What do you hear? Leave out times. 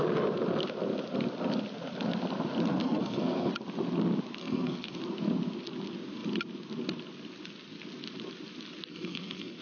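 Rain falling.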